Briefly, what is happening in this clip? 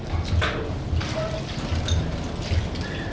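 Domestic pigeons cooing in their loft, with water splashing from a dipper onto the floor and scattered knocks of cage trays being handled.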